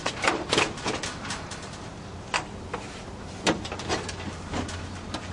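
Irregular metallic clicks and knocks from a steel computer tower case and its drive bays being handled, as a drive is worked loose from its bay.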